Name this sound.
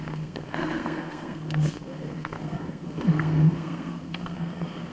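ice skates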